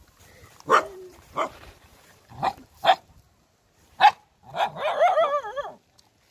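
Street dogs barking: about six short, sharp barks spaced out, then a drawn-out wavering whine for about a second near the end.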